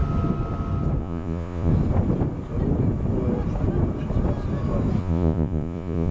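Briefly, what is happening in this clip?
Tour boat under way at speed: a steady engine drone with wind buffeting the microphone and wake water rushing along the hull.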